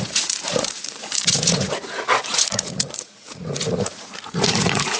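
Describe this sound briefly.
A Doberman going at a hedgehog rolled into a ball on pebbly gravel.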